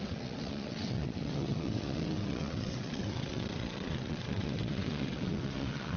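Propeller engine of a large radio-controlled model aircraft running steadily as the model passes low, with a faint high whine slowly rising in pitch.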